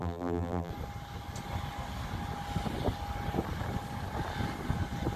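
Airport apron noise around a parked Boeing 737-800: a steady low rumble with a thin steady whine coming in about half a second in, and a brief louder bump at the very start.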